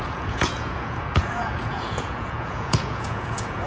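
Volleyball being struck back and forth in a pepper drill: sharp slaps of hands and forearms on the ball, three loud hits and a couple of softer ones at uneven gaps, over a steady low hum.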